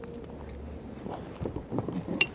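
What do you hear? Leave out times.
A small pike splashing and thrashing at the water's surface beside a boat as it is hauled in on a hand line, with water sloshing and dripping.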